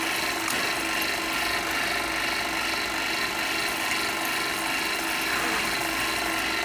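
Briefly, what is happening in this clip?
Vacuum pump of a wiped film distillation unit running with a steady mechanical hum and hiss.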